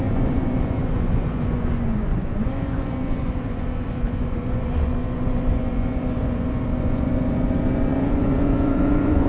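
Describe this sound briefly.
Sportbike engines at road speed under heavy wind rush on the microphone.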